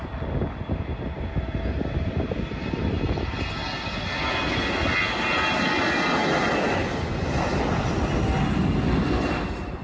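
Jet airliner's engines passing overhead: a broad rushing roar with a faint high whine that builds, is loudest about six seconds in, then fades.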